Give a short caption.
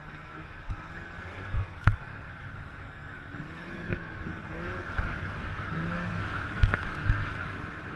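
Arctic Cat M8 turbo snowmobile's two-stroke engine revving up and down over and over while riding through powder. Occasional sharp knocks and a steady hiss are heard over the engine.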